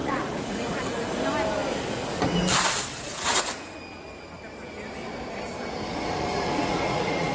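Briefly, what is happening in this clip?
Steady mechanical running of label-printing machinery under the chatter of a crowd.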